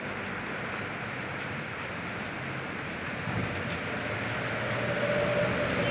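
Steady rain falling, an even hiss that grows slightly louder. A faint steady hum joins in near the end.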